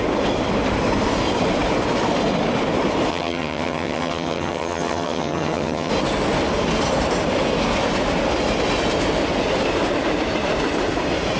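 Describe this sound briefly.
Triple Crown RoadRailer trailers rolling past on their rail bogies: the steady, unbroken noise of steel wheels running on rail as the long freight train goes by.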